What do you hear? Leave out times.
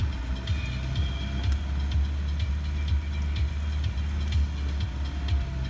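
Land Rover engine droning steadily at low speed, heard from inside the cab, with a faint wavering whine over it. Scattered knocks and rattles run through it from the body jolting over ruts.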